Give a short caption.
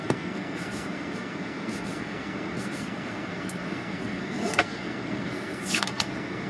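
Scraping and crinkling at the inside of a car windshield as a vinyl registration sticker is peeled and pressed into place by hand, in several short bouts over a steady car-interior hum.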